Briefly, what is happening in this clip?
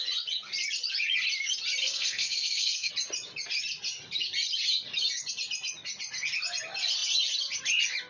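A flock of small cage birds chirping and twittering continuously, many calls overlapping at once.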